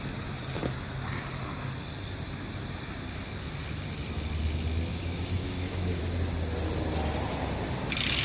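BMX bike tyres rolling on smooth concrete, a steady hiss that grows loud near the end as the bike passes close by. Under it runs a steady low rumble.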